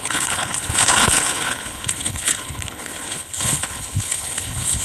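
Dry palm fronds and litter crackling and crunching underfoot and under hand as fallen palm fruits are gathered from the ground: irregular rustles and snaps, loudest about a second in.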